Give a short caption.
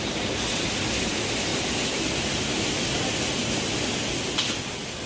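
Steady rushing of a rocky stream and waterfall, an even hiss with no pauses.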